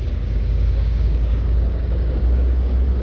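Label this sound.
wind noise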